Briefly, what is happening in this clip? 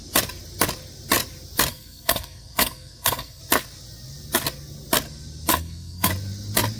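A hammer striking an OTF knife driven into wood in a nailing test.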